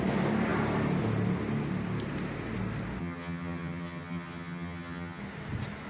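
A motor vehicle passing on the road, loudest about half a second in and then easing off into a steady low outdoor rumble.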